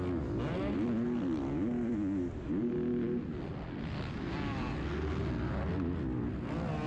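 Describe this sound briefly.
KTM motocross bike engine revving hard on a supercross track. Its pitch rises and falls over and over with throttle and gear changes, and other dirt bikes can be heard close by.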